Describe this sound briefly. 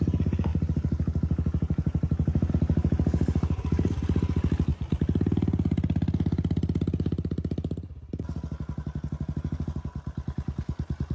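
Motorcycle engine running at low speed close by, with an even, rapid thump from the exhaust.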